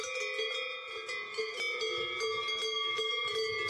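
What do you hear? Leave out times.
Several cattle's cowbells clanking and ringing together without pause, bells of different pitch overlapping.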